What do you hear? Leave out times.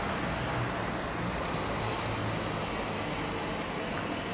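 Road traffic in the streets below: a steady hum of car and bus engines with tyre noise.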